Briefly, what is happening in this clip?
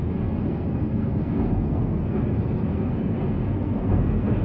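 Passenger train crossing a steel girder railway bridge, heard from the locomotive cab: a steady, loud running rumble of the wheels on the rails and the locomotive.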